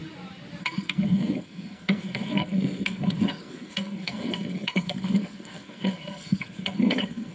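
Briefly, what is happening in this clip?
Long-handled metal ladle stirring a large metal cooking pot of liquid, clanking and scraping against the pot again and again at an uneven pace.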